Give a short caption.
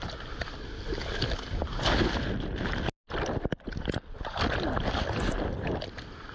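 Seawater splashing and rushing right against a surfer's action camera, with heavy rumbling buffeting on the microphone.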